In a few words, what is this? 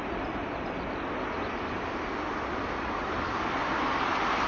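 jet engine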